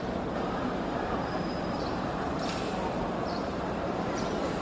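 Steady hubbub of a large crowd echoing through a vast marble-floored mosque hall, with faint short high chirps recurring about once a second.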